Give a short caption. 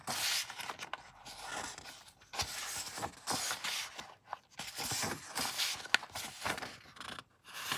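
Paper postcards and printed sheets handled one after another: rustling, sliding and flapping in irregular bursts, with crisp crinkles and small taps as each sheet is lifted and laid on the pile.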